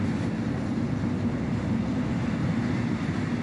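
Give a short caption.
Container flat wagons of a freight train rolling past: a steady rumble of steel wheels on the rails, broken by occasional clicks as the wheels pass over rail joints.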